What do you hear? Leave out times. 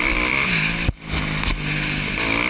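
Dirt bike engine heard close up from the bike being ridden, revving up and down on a dirt trail.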